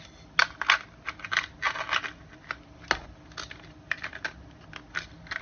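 Irregular small plastic clicks and taps, some in quick clusters, from a toy saddle's straps and buckles being worked onto a large hollow plastic dewback figure.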